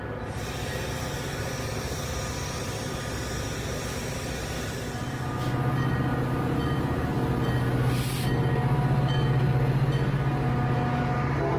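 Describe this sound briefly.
Metra F40PH diesel-electric locomotive passing at close range with its commuter train, the diesel engine running with a steady low drone over wheel and rail noise.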